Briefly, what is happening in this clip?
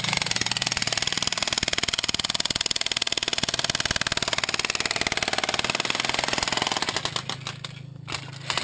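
Hitachi electric jackhammer hammering into rock in rapid, continuous blows.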